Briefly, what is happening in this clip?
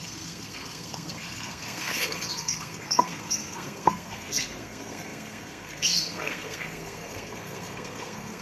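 Outdoor ambience: short, sharp high bird chirps scattered over a steady background hiss.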